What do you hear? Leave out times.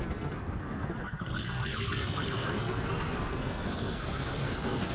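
Wind rushing over the microphone of a police motorcycle riding at speed, with its engine running underneath.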